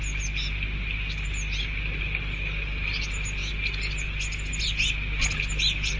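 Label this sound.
blue tit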